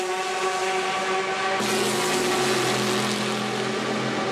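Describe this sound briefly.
Several endurance race cars, sports prototypes and GT cars, running at racing speed past the fence. Their engine notes overlap and keep climbing through the gears and sliding down as cars pass or brake and downshift, with no break in the noise.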